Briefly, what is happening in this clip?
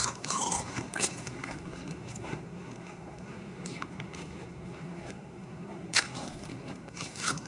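Close-up crunching and chewing of a mouthful of powdery ice, crisp crackling bites coming in bursts with quieter pauses between.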